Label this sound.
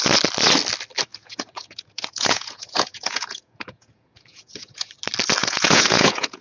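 card pack wrapper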